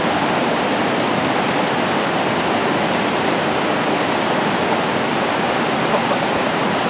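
Steady rushing of a high, muddy river flowing past the bank and over rocky rapids.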